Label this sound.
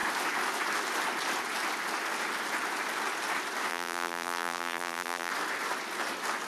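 applause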